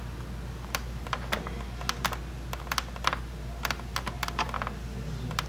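Irregular light clicks and taps, like typing, over a steady low hum.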